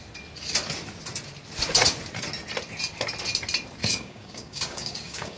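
Pigeons moving about on a metal and wire-mesh cage top: an irregular run of clicks and taps from their feet and landings, loudest about one and a half seconds in.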